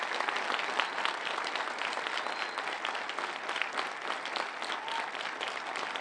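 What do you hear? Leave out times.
A crowd applauding: dense clapping that slowly dies away.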